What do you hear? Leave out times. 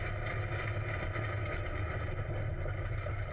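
Peugeot 207 rally car heard from inside the cabin while it drives a dirt road stage: the engine runs under steady load, its pitch drifting up and down a little, over a constant low road and drivetrain rumble.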